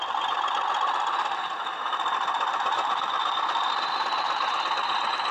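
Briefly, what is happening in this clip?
DCC sound from two Bachmann OO gauge Class 20 model locomotives, each with a LokSound 5 decoder and a pair of 20x20x7 mm megabass speakers, playing a Class 20 English Electric diesel engine running under power.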